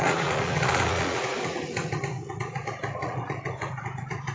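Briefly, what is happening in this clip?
Yamaha Mio scooter's single-cylinder engine running with an even, rapid firing pulse.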